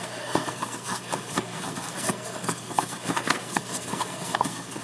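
Screwdriver working the screws of a GFCI outlet in its metal wall box: a run of small, irregular clicks and scrapes.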